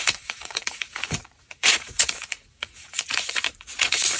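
Paper crinkling and rustling in short, irregular bursts with brief pauses, as a glued piece of paper is handled and pressed onto a paper bag.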